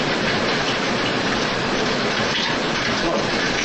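Low steady hiss with a few faint clicks in the second half.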